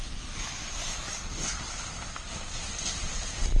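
Campfire burning: a steady crackle and hiss with a few faint pops, over a low rumble and a thin steady high note.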